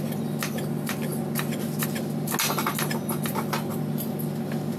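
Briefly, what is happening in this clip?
Kitchen knife slicing a raw banana flower on a round wooden chopping board. Irregular crisp cuts and taps of the blade on the wood come in quick runs.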